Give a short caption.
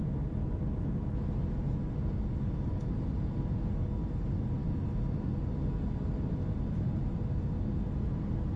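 Steady cabin noise of an Airbus A319 on approach, heard from a window seat beside the wing: a constant low rush of engine and airflow with a faint steady tone above it.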